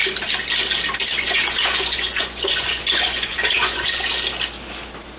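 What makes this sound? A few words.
pouring liquid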